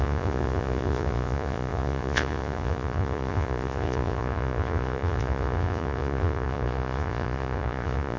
gorod Vorkuta, République des Komis, Russie - weather report
Strong wind and snow in Vorkuta.